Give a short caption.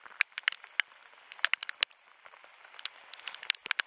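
Rain: a dense, irregular patter of sharp ticks as raindrops strike the camera housing close up, over a steady hiss of rain on the river.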